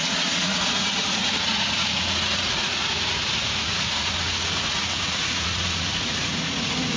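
Engines running at idle with a steady low hum under a loud, even hiss, heard from inside a car as the Darjeeling Himalayan Railway toy train passes close beside it.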